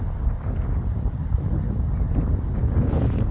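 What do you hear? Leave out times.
Wind buffeting the phone's microphone: a continuous low rumble that rises and falls.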